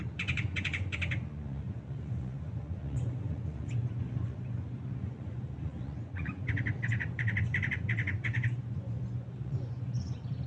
Soundscapes > Nature
Virgin Hill Natural Soundscap – Cerro Ambiente Natural
Natural ambient sound recorded at Cerro de la Virgen, in the city of Talca, Chile. A calm soundscape captured from an elevated area of the city, featuring a subtle blend of wind and birdsong. The recording reflects the tranquility of the place, with delicate sounds that vary according to the intensity of the wind and the presence of local birds. Ambiente registrado en el Cerro de la Virgen, ciudad de Talca (Chile). Sonido ambiente natural capturado en un entorno elevado de la ciudad, donde se percibe una mezcla sutil de viento y pájaros. El registro refleja la tranquilidad del lugar, con sonidos delicados que varían según la intensidad del viento y la presencia de aves locales. agrega eso en ingles